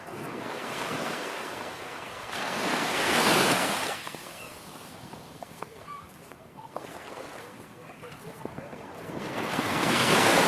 Tregastel, Bretagne, France - walking on the beach [grève blanche]
Trégastel, Grève blanche, un soir.Marche sur la plage auprès des
vagues.quelques voix et mouettes au loin.Pieds dans le sable.
Trégastel Grève blanche Beach.Walking on the beach, waves
footsteps on sand.Somes voices and seagulls.
5 August, ~15:00